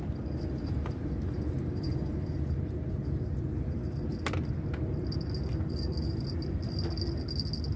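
Steady low rumble of wind buffeting the microphone on an open sea platform, with a few light clicks from fishing tackle being handled, the clearest about halfway through.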